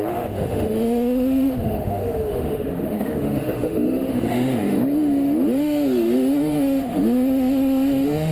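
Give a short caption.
1989 Honda CR250R's two-stroke single-cylinder engine racing on track, revving hard, holding steady stretches and swooping up and down in pitch several times as the throttle is chopped and reopened through corners and gear changes, with wind rush over the microphone.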